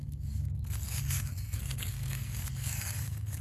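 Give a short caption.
Blue tissue paper crinkling and tearing as it is pulled open around a small wrapped item.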